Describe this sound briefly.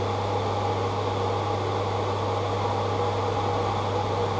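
Steady low mechanical hum from the CNC router's running machinery, with a few sharp knocks as cut plywood pieces are handled.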